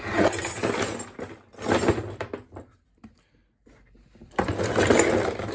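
Tools and small hardware rattling and clattering as they are handled in a toolbox caddy, in two spells with a short quiet gap between them.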